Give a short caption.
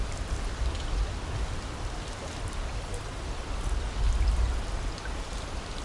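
Steady rain: an even hiss with scattered sharp drop ticks and a low rumble that swells a few times.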